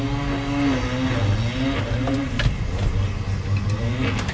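An engine running steadily in the background, its pitch wavering a little, with a few sharp clicks about two and a half seconds in and several near the end as wires are handled.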